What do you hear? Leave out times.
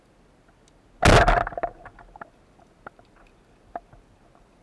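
Underwater sound of a band-powered speargun.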